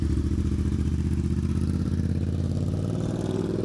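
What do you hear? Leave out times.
Yamaha MT-07's 689 cc parallel-twin engine running as the bike moves off.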